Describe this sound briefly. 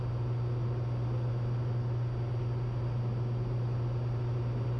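Steady drone of a Cessna 182T's six-cylinder Lycoming engine and propeller in level cruise, heard inside the cabin, with a deep, even hum and no change in pitch or level.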